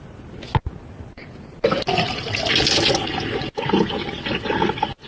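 A single sharp click about half a second in. Then water running and splashing, broken by several short gaps.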